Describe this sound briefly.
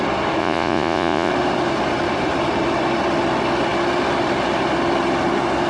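JCB backhoe loader's diesel engine working under load as its front bucket pushes through river water, with water splashing.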